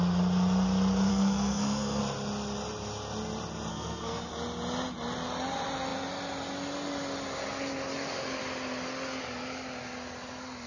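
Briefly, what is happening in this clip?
A vehicle engine running, starting abruptly.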